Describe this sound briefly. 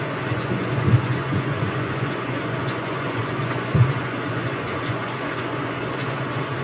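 Rain-sound ambience.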